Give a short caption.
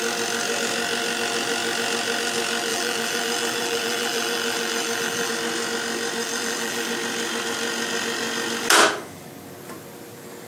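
Sharp GF-454 boombox's cassette deck: the piano-key controls clunk down several times and the tape transport motor runs with a steady mechanical hum.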